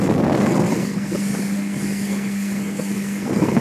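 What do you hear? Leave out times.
Motorboat running at speed: a steady engine hum under wind buffeting the microphone and water rushing past the hull.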